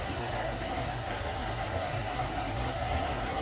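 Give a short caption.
Hitachi machine-room-less traction lift car travelling upward at its 2 m/s rated speed.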